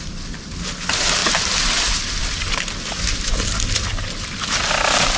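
Dry leaves and brush crunching and rustling underfoot as a person works through fallen wood on the forest floor, starting about a second in, with a few sharp snaps of twigs.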